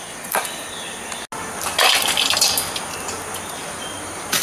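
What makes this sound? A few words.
knife chopping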